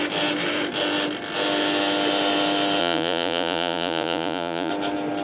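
Electric drive motors of a homemade pick-and-place robot arm running as the arm moves: a steady whine with rapid clicking, which cuts off suddenly near the end as the arm stops.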